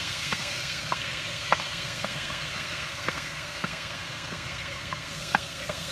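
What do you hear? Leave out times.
Whole small red onions sizzling steadily in hot oil in a large metal wok, with a few sharp knocks as a wooden spatula stirs them against the pan.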